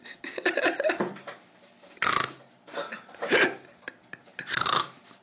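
A person making loud burping noises in several bursts, about four in all, some falling in pitch.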